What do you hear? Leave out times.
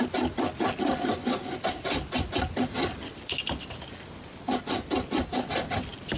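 Small stiff brush scrubbing black weathering chalk onto the ribbed side and door of an O scale model boxcar.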